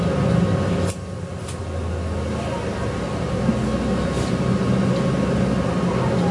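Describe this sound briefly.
Izumi MO120 inverter stick welder humming steadily, its cooling fan running, while the electrode is scratched against rusty steel to strike an arc. A few faint short crackles come through.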